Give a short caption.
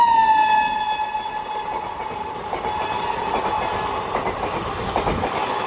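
Electric locomotive's horn sounding as it passes at speed, its pitch dropping as it goes by.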